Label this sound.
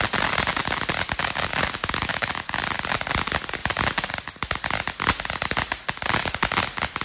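firework fountain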